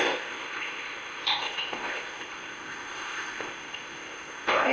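A metal ladle clinking against the metal cooking pot as rice and water are stirred. There is a sharp clink at the start and another about one and a half seconds in, then louder stirring near the end.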